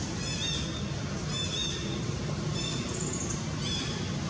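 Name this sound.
animal call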